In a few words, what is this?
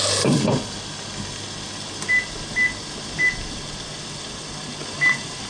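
frying pan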